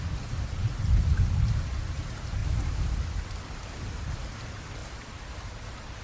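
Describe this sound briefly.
Steady rain falling, with low rolling thunder rumbling several times.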